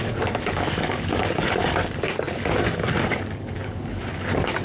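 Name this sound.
plastic wrapping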